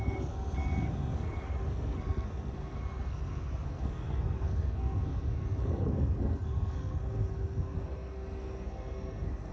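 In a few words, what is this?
excavator engine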